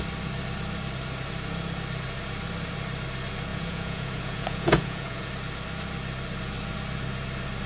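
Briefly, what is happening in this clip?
Honda CR-V's 2.4-litre four-cylinder engine idling steadily, heard from inside the cabin, while the freshly refilled automatic transmission is shifted through each of its gears with the brakes held.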